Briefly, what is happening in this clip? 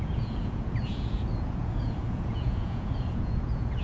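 Northern mockingbird giving repeated harsh, raspy chack calls, the mobbing calls it aims at a perched red-tailed hawk.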